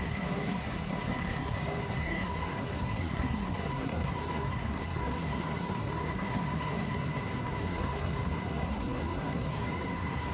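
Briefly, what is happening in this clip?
Steady, loud aircraft cabin noise in flight: a low engine drone with a constant high-pitched whine over it.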